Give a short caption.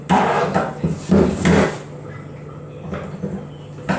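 Rustling and scraping of a woven water-hyacinth basket panel handled and laid down on a wooden worktop, in several short bursts.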